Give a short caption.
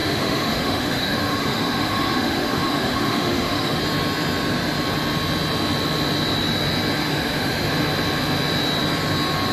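Steady drone of chiller plant machinery: Trane screw chillers and vertical inline chilled-water pumps running together. A few steady tones ride over the even hum and do not change.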